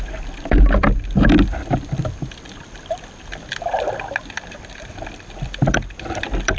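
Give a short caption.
Underwater sound heard through a submerged camera housing: wave surge rumbling in swells, with irregular sharp knocks and thuds as the rig is rocked and bumped about. A faint steady high whine sits underneath.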